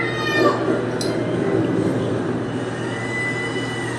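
A meow-like call that falls in pitch about a second long near the start, followed by a long, steady, whistle-like tone near the end that begins to slide down.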